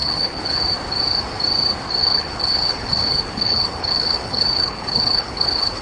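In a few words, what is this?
cricket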